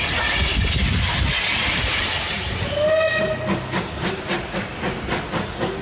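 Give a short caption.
Steam from a Bulleid Battle of Britain class light pacific's open cylinder drain cocks, a loud steady hiss as the locomotive gets under way.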